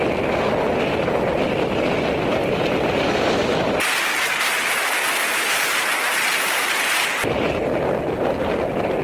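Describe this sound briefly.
Wind buffeting on a moving bicycle camera's microphone.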